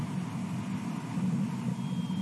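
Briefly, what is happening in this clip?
Steady low rumble.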